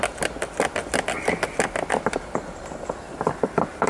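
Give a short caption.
Survival-bracelet paracord being sawed back and forth over a rock edge in an abrasion test.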